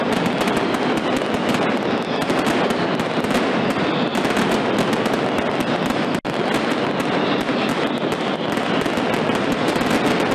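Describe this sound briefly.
Mascletà: strings of firecrackers going off in a dense, unbroken crackle of rapid bangs, with a few falling whistles.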